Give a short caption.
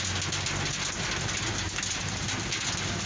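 Heavy rain pouring onto a wet street, a steady hiss with a low rumble underneath.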